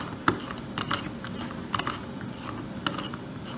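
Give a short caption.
Dial of a Mosler hand-change combination safe lock being turned by hand.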